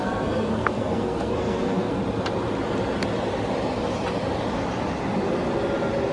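Steady background rumble with a faint vehicle engine hum, and a few light clicks.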